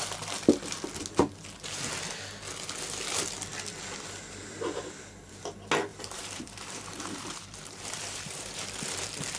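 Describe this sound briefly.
Clear plastic bag crinkling continuously as it is wrapped by hand around a hard drive.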